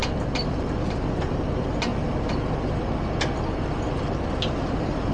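Mercedes Actros truck driving along a road, heard from inside the cab: a steady engine and road rumble with occasional light ticks and rattles.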